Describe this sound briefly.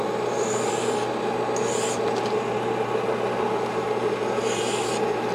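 Sunnen honing machine running with a steady motor hum, while its honing stones are hand-dressed to break their edges, giving short rasping scrapes.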